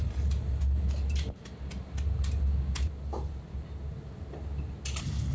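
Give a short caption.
Ramen-kitchen cooking sounds: metal utensils clinking and knocking against pots and bowls over a steady low hum. There are scattered sharp knocks.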